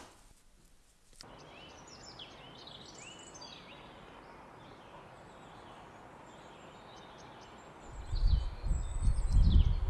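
Small birds chirping and singing over a steady outdoor background. From about eight seconds in, gusts of wind buffet the microphone with a loud, uneven rumble.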